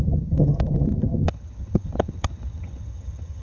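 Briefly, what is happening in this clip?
Muffled underwater rumble and sloshing, with scattered clicks, from lake water moved by a hand and a landing net as a trout is released, heard through a submerged microphone.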